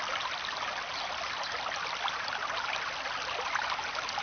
乾溪, 埔里鎮成功里 - Flow sound
Stream, River scarce flow
Zoom H2n MS+XY
26 April 2016, 12:50